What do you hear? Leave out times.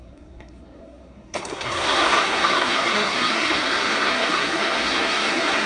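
Oster countertop blender switched on by its knob and running at a steady speed, blending warm milk, eggs and fresh yeast into a bread-dough liquid.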